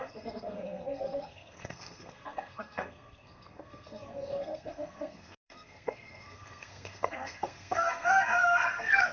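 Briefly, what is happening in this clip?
Chickens in a pen.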